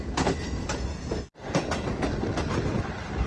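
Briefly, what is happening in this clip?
Green Line Express passenger coaches running along the track: a steady low rumble with irregular clacks of the wheels over rail joints.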